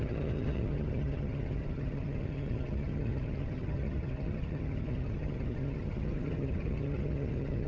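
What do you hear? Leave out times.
Peterbilt semi truck's diesel engine idling steadily.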